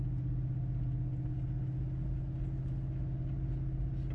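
Lexus GX460's 4.6-litre V8 running under steady load as the SUV pulls through deep, soft sand in four-wheel drive, heard from inside the cabin as a constant low drone with road rumble.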